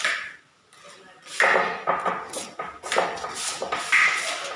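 A trowel scraping skimcoat across a wall in a few separate strokes, the longer ones about a second apart in the second half.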